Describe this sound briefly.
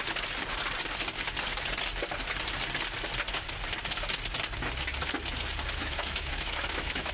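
Hail and heavy rain pelting a car's roof and windshield, heard from inside the cabin: a loud, dense, unbroken clatter of impacts.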